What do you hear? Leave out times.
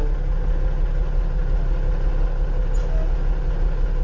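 Ford L9000 dump truck's diesel engine running with a steady low drone, heard from inside the cab.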